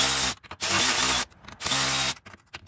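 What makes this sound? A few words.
cordless ratchet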